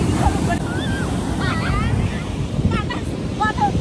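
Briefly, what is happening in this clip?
Ocean surf breaking and washing up the beach, with wind buffeting the microphone.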